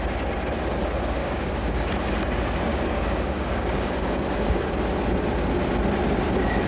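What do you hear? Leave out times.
British Rail Class 47 diesel locomotive approaching and passing with a train of coaches, its engine getting steadily louder as it nears.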